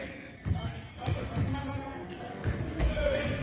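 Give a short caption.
A basketball being dribbled and bounced on a hardwood gym floor during a pickup game, each bounce echoing in the large hall, with players' voices and calls throughout.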